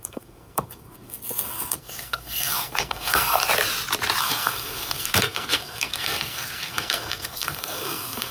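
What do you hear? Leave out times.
Heat gun blowing steadily on a cricket bat's vinyl sticker to soften its adhesive.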